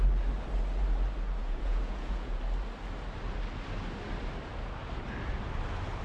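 Whitewater rapid rushing loudly, with wind buffeting the microphone. The low wind rumble is heaviest for the first three seconds, then eases.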